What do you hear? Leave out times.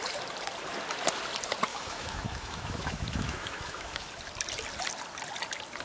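Sea water lapping and trickling at the shoreline, with many small splashes and drips.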